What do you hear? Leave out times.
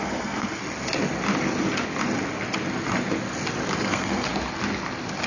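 HO scale model trains running on PIKO track: a steady rattle of metal wheels over the rails, full of small quick clicks as the wagons pass over the track joints.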